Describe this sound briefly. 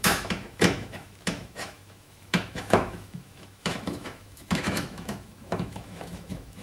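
Grips working the spring hose clips on a dishwasher's heater pipes: irregular sharp clicks and knocks of the tool against the metal clips, with handling noise between them.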